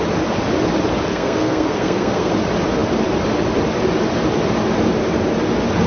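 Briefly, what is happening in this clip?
Steady rushing noise aboard a moving motor boat: churning water and wind, with a low engine drone underneath.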